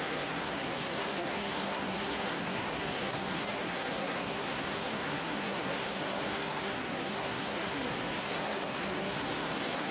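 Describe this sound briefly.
Whitewater rapids rushing: a loud, unbroken noise of fast water.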